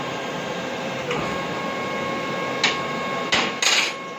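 Rotary screw air compressor (a Worthington Creyssac Rollair, rated 11 kW) running with a steady hum and a high, steady whine. A few sharp knocks sound over it past the middle, the loudest near the end.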